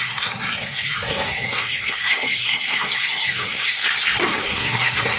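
A crowded flock of young white broiler chickens calling together: a steady, dense chatter of many overlapping short, high peeps and clucks.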